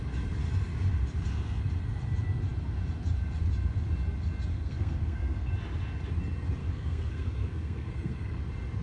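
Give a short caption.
Double-stack intermodal well cars rolling past: a steady low rumble of steel wheels on rail, with faint thin high tones above it.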